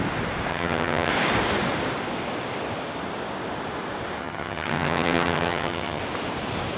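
Outdoor harbour noise: steady wind buffeting the microphone with a wash of water, swelling twice, about a second in and again about five seconds in.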